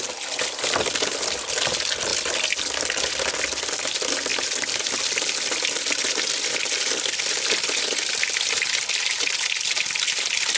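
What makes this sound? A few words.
water tap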